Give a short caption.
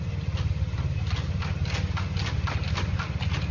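A motor vehicle's engine idling steadily with a deep rumble, over scattered sharp clicks and knocks.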